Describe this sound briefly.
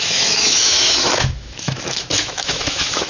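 Close-up unboxing handling sounds: tape tearing and plastic wrapping crinkling as a parcel is opened, with many short knocks and scrapes of the box being handled.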